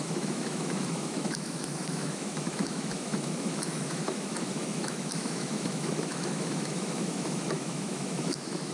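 Rain falling steadily on a pond's surface: an even, dense hiss with scattered sharp ticks of single drops striking close by.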